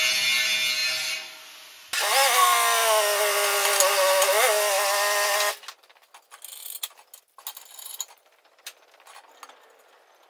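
Corded angle grinder running inside a steel tractor wheel rim, grinding rusty metal clean where the centre is to be welded; it eases off about a second in, starts again with its pitch wavering under load, and cuts off abruptly about five and a half seconds in. Afterwards only faint clicks and light knocks.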